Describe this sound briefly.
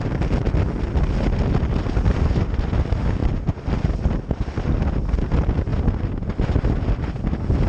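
Heavy wind buffeting on the microphone of a camera aboard a fast open motorboat, over the rush of water and spray thrown off the hull.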